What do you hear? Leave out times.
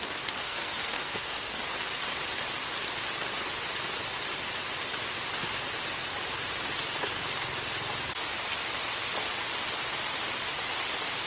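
Steady rain falling in a forest: an even hiss of drops on leaves, with now and then a single louder drop striking close by.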